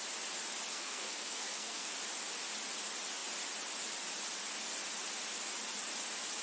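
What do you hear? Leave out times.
Steady rush of a waterfall pouring into a rock cave, heard as an even, unbroken hiss that is strongest in the high end.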